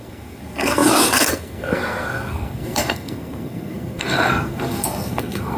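Metal fork scraping on a glass plate as a piece of breaded chicken is speared and lifted: a loud scrape about half a second in, a single sharp clink of the fork against the glass about two and a half seconds in, then a softer scrape.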